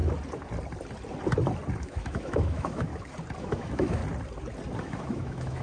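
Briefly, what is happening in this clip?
Water lapping and splashing against the hull of a large canoe as it glides, with irregular small splashes and knocks.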